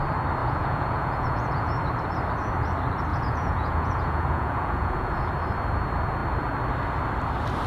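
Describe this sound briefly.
Steam locomotive 34067 Tangmere, an unrebuilt Bulleid Battle of Britain class light pacific, working hard as it approaches: a steady rushing roar with no separate beats, with birds chirping faintly now and then.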